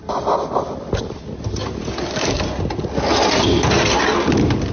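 Scraping, rubbing and a few sharp knocks of handling noise, getting louder and busiest about three and a half to four seconds in.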